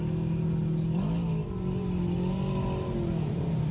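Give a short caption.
Side-by-side UTV engine running steadily.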